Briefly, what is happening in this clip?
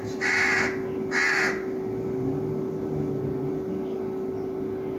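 A crow cawing.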